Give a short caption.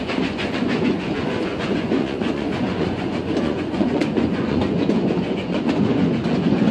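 Puffing Billy narrow-gauge heritage train running along the line, heard from aboard.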